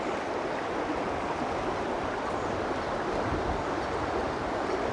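Steady rushing noise like running water, even and unbroken.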